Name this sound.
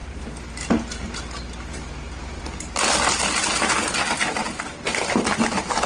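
kitchen utensils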